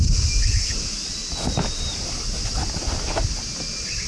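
Rustling and a few sharp clicks as a short peg hammer is threaded onto a belt beside a canvas belt pouch. A steady high hiss of insects runs underneath.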